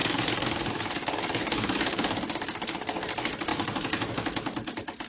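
Large prize wheel spinning, its pegs ticking rapidly past the pointer in a fast clatter that gradually slows and spaces out as the wheel loses speed.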